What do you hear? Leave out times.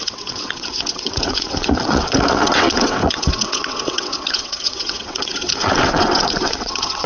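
Water sloshing and bubbling around the camera, heard underwater while snorkeling, with scattered clicks and gushes.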